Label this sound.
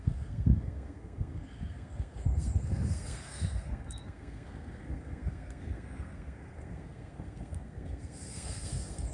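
train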